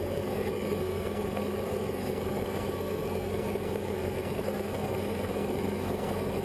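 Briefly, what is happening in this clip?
Mosquito XET ultralight helicopter's turbine engine and rotor running steadily at 100% rpm, ready for takeoff, heard from the open cockpit.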